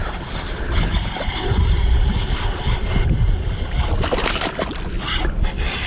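Hooked largemouth bass thrashing and splashing at the surface beside a kayak, with the splashes loudest about four seconds in, over a steady low wind rumble on the microphone and water slapping at the hull.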